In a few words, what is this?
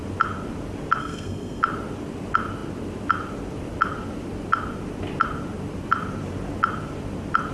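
clicks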